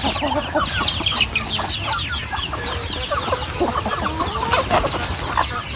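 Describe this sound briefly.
Chickens clucking and chirping almost without pause, many short calls overlapping, with a few lower, longer clucks now and then.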